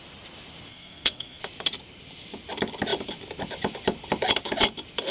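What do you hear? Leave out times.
Light metal-on-metal clicks and scraping as a wire is worked into the small ports of a Belarus 250AS centrifugal oil filter rotor to clear them of crud.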